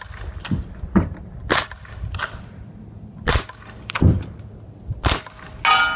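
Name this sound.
rifle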